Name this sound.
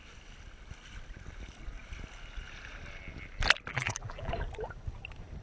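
waves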